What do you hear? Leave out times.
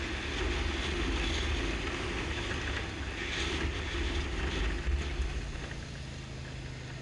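ATV engine running as the quad rides over a rocky gravel trail, with wind buffeting the camera's microphone.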